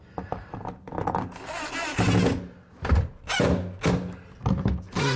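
DeWalt cordless drill-driver running in short bursts as it drives screws into a door window's frame, with sharp knocks between the bursts.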